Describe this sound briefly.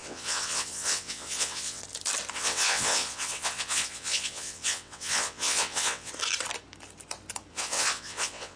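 Foil wrapper of a 2014 Bowman Platinum baseball card pack being torn open and crinkled by hand: a long run of irregular crackles and rustles.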